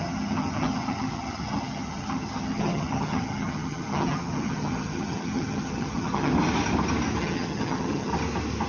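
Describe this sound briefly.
Diesel engines of a 10-wheel dump truck and a crawler excavator running in deep mud.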